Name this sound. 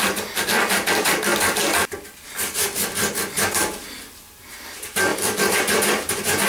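hand saw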